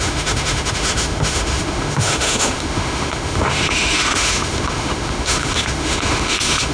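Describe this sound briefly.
Newsprint grocery ad flyers rustling and crinkling close up as they are picked up, opened and their pages turned.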